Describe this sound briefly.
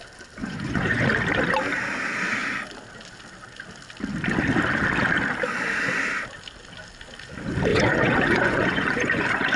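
Exhaled air bubbling out of a scuba regulator underwater.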